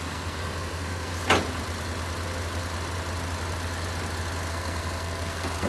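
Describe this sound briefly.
Heavy diesel engines of trucks and a crawler excavator idling steadily with a deep, even note.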